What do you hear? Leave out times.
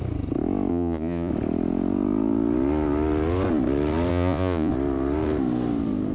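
Turbocharged 2021 Yamaha YZ450F's single-cylinder four-stroke engine running under way, its pitch climbing and dropping back several times as the throttle is opened and eased off.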